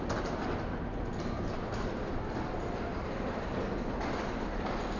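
Steady ambient noise of an open-air shopping arcade, with faint irregular clicks of footsteps on brick paving.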